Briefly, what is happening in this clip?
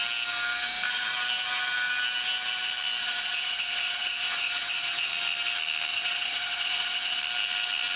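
High-speed rotary tool with a 1/8-inch single-cut carbide burr grinding inside a two-stroke cylinder's transfer port: a steady, unchanging whine with a grinding hiss over it as the burr cuts the port wall.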